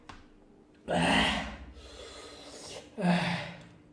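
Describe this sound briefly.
A man gasping and blowing out hard breaths through his mouth, four in all.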